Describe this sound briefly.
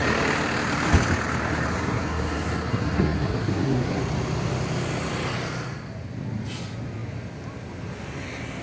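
Mercedes-Benz coaches' diesel engines running.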